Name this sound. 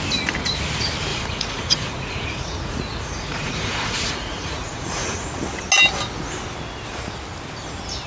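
birds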